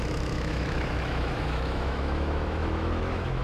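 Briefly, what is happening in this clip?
Modenas GT128's small single-cylinder four-stroke engine running under way.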